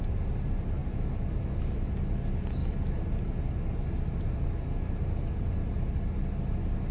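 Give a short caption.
City bus idling while stopped in traffic, a steady low rumble heard from the front of the passenger cabin.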